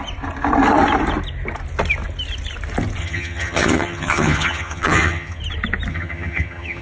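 Ducklings and chicks peeping in a brooder, many short high chirps, with a few knocks and rustles of handling; a sharp knock a little before five seconds in is the loudest sound.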